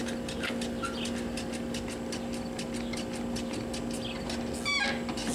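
Light scuffing steps on gravel over a steady low hum, with a short squeal that falls in pitch about four and a half seconds in.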